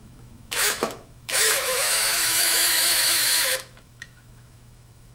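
Polaroid SX-70 Sonar instant camera firing: two quick clicks of the shutter and mirror, then the film-ejection motor runs with a steady whir for about two seconds. No print comes out: the film is jammed in the camera.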